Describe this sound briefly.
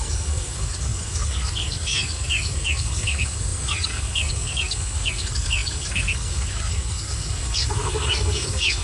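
Night chorus of small animals: rapid, repeated short chirping calls over a steady high-pitched insect drone.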